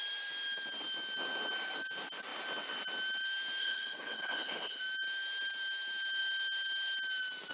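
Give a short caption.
A small high-speed router mounted under a table runs with a high whine, its pitch dipping a little under load as a chipboard workpiece is fed into the bit in several passes that add a rough rasping cutting noise.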